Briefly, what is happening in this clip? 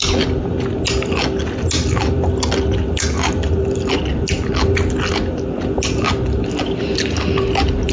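Close-miked crunching and chewing of a whole baby dill pickle: irregular sharp crunches as it is bitten and chewed, over a steady faint hum.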